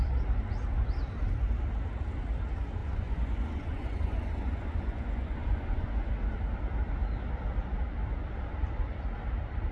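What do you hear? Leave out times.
Steady outdoor background rumble, heaviest in the low end.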